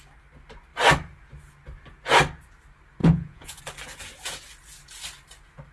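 Gloved hands unwrapping a sealed trading-card box: a few sharp knocks and rustles of the box being handled, the loudest about three seconds in, then a run of light crinkling as the wrapping comes off.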